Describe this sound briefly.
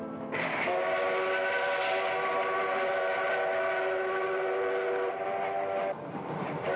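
Steam locomotive whistle sounding two long chord blasts.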